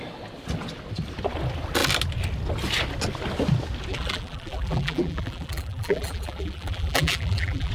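Wind buffeting the microphone over the steady wash of open-sea water around a small boat, with several brief knocks and splashes.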